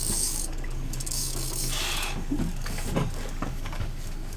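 Fishing reel being cranked with its ratchet clicking as a hooked salmon is reeled in toward the boat, over a steady low hum.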